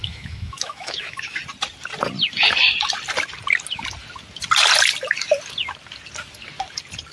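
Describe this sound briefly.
Water splashing and dripping as a keep net with live fish in it is handled and lifted at the water's edge, with scattered small drips and knocks throughout.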